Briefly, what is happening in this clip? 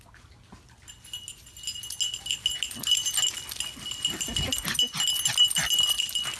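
A small bell on a Shiba Inu's harness jingling as the dog trots, a steady ringing tone over quick rattling strikes.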